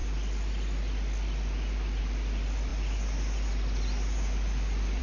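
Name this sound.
background noise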